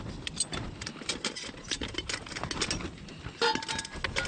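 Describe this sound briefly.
Aluminium Trangia storm-cooker pans and windshield clinking and scraping as they are unpacked and fitted together.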